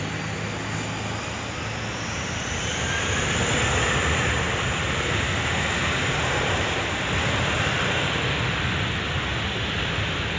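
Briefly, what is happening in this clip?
Jet aircraft engines spooling up.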